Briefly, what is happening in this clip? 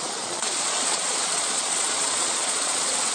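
Small waterfalls spilling over mossy rock: a steady rush of falling water.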